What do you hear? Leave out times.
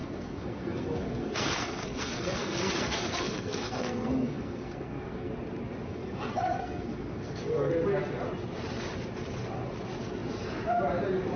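Thin plastic grocery bag crinkling and rustling as hands rummage inside it.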